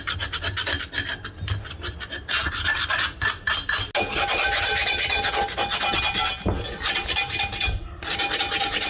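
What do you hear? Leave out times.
A knife blade scraping rust and old crust off the outside of an antique cast-iron pot, in rapid rasping strokes with a couple of short pauses. In the later part a steady ringing tone runs under the scraping.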